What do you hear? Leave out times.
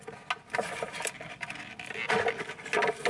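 Hand working plastic parts inside a 3D printer's enclosure.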